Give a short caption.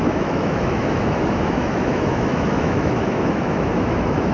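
Whitewater rapids rushing steadily around an inflatable raft.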